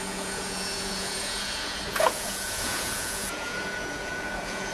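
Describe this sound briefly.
Plastic injection moulding machine working through a mould cycle.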